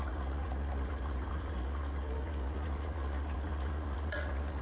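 Chicken cooking in an open pressure cooker on a gas burner: a steady, low-level sizzle over a low hum. A spoon clinks twice near the end while masala is spooned in.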